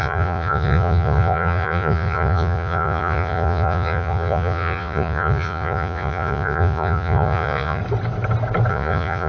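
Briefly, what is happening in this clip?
Kayak on a river: small irregular splashes and knocks of paddle and water against the hull, over a steady low hum.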